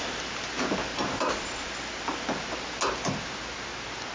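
A small metal pry bar working a plastic push-in fastener out of a plastic trim panel: a series of clicks and knocks as the tool levers and slips under the fastener head. The series ends in one loud sharp snap near the end as the fastener gives way.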